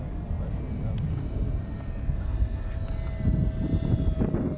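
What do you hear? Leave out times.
Wind rumbling on the microphone, with the electric motor and propeller of a radio-controlled E-flite Apprentice trainer plane whining faintly in flight.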